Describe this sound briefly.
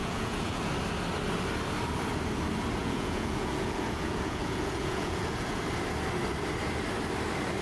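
Railway level-crossing warning bell ringing in a rapid, steady repeated ding while a passenger train runs past over the crossing.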